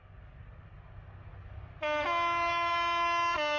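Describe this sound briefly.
Class 66 diesel locomotive sounding its two-tone horn.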